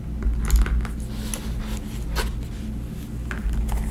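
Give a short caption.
Hands handling paper close up: fingers rubbing a sticker down onto a spiral notebook page, brushing over book pages, and lifting the notebook. Irregular soft rustles and light taps.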